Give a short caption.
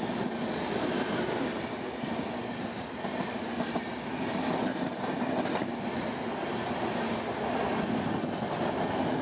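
Blue ICF passenger coach of an express train running steadily at speed: continuous rumble and rattle of the wheels and coach on the track.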